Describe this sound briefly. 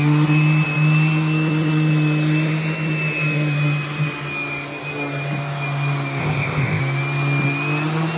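Electric random orbital sander running on a bare wood floor with a dust-extraction vacuum drawing through its hose: a steady hum under a high whine that wavers slightly as the sander is worked along the edge.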